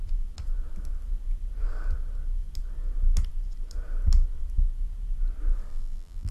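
Thin screwdriver tip clicking against the folded sheet-metal case of an Audio-Technica AT92E phono cartridge as its crimped locking tabs are pried and bent up: scattered small sharp clicks at irregular intervals.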